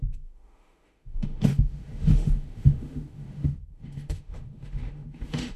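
Small homemade jeweler's lathe's Z carriage mechanism being cycled by hand through its lever and pusher-rod linkage: a dense run of metal clicks, clacks and rattles, starting about a second in.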